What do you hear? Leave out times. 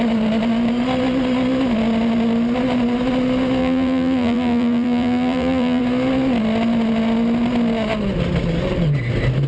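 Honda S2000 engine of a Fouquet four-wheel-drive off-road rally car, heard from inside the cockpit, held at high revs at full speed on a dirt track.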